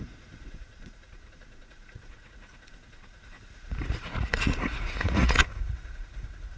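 Sailboat under way in a choppy sea: a low rush of wind and water. About four seconds in, a much louder, crackling rush of wind on the microphone lasts a little over a second and stops suddenly.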